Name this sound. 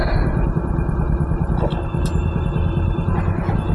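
motorcycle engine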